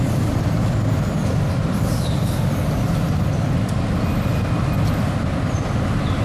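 Young macaques giving high, thin squeaks as they play, with a sharper squeal falling in pitch near the end, over a steady low background rumble.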